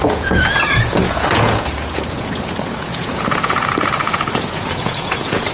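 A wooden front door shuts with a thud about one and a half seconds in, after a few lighter knocks of the latch. Then come light footsteps and a short buzzing trill about halfway through.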